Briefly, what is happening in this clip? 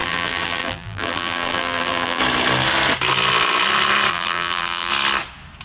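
Power drill running hard in three long runs with two short breaks, as the beam is fastened to its post with bolts.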